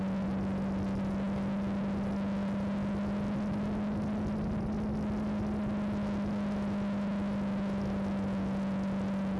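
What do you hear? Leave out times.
Kawasaki Ninja motorcycle's parallel-twin engine running at a steady cruise, its pitch holding nearly level with only slight rises and falls, under a constant rush of wind noise.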